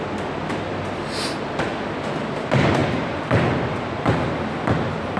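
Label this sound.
ball impacts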